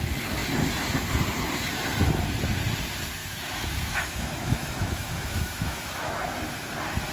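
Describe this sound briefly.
High-pressure washer lance spraying a jet of water onto a van's bodywork: a steady, loud hiss of spray.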